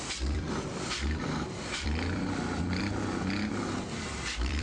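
Scania 124 truck's straight-six diesel being revved in short repeated blips through its vertical exhaust stack, with a longer rev whose pitch rises and falls between about two and four seconds in.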